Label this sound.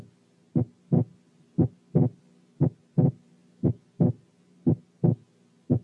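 heartbeat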